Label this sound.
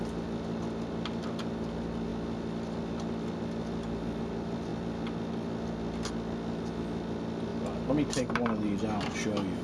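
hand tools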